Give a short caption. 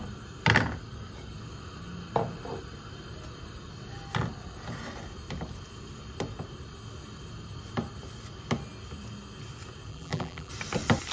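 Ground meat and onions frying in a nonstick pan, stirred with a wooden spoon that taps and scrapes against the pan.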